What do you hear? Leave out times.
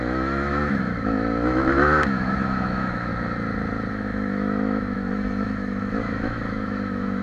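Honda CRF150R dirt bike's single-cylinder four-stroke engine running on a trail ride, its revs rising and falling with the throttle.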